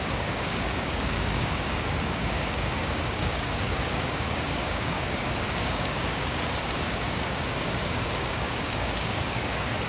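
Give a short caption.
Heavy rain falling steadily on a wooden deck and its surroundings: a constant hiss with many sharp ticks of single drops close by.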